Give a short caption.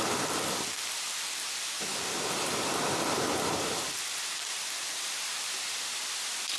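Two long breaths blown through a metal fire-blowing pipe into a campfire.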